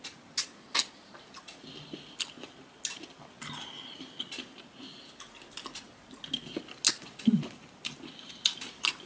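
A person chewing and biting into a cherry tomato close to the microphone: wet mouth sounds with a scatter of sharp clicks.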